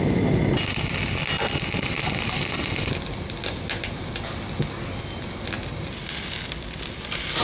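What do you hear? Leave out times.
Metal skewers of chicken and green onion clinking onto the wire grill rack of a portable gas stove, with crackling and sizzling as the meat starts to cook over the flame.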